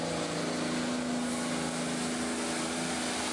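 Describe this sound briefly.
Diesel truck engine running at a steady speed, holding an unchanging drone.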